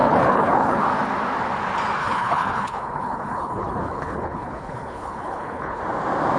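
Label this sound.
road traffic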